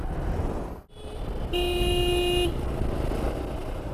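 A vehicle horn sounds once, a steady tone lasting about a second, over the running motorcycle's engine and wind noise. The sound drops out briefly about a second in.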